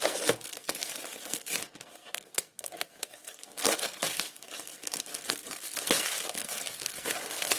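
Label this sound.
plastic wrapping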